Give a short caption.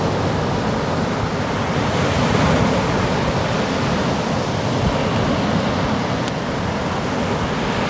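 Baltic Sea surf breaking on a sandy beach.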